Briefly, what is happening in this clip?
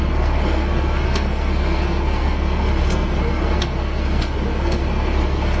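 School bus engine running, heard from the driver's seat: a loud, steady low drone with an even noisy hum above it and a few faint clicks.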